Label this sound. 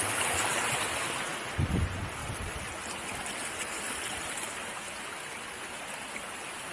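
creek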